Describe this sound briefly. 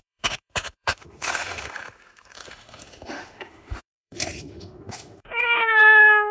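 Short crunches and clicks.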